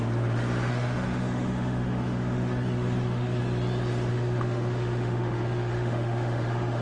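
Car engine running steadily at low revs, heard from inside the cabin while the car rolls slowly: a low, even hum that holds one pitch.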